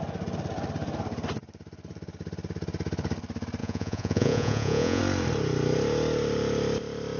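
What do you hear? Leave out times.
Quad bike (ATV) engine running under way on a dirt track.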